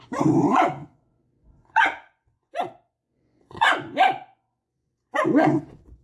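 Wire fox terrier barking about six times in uneven bursts, short sharp barks with longer ones at the start and near the end.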